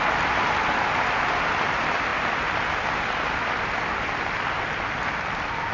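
Large arena audience applauding, a dense steady clapping that slowly dies down.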